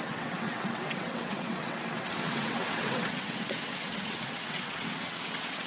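Ribeye steaks sizzling on a mesh grill grate over an open fire, a steady hiss with faint crackles. The hiss grows louder about two seconds in.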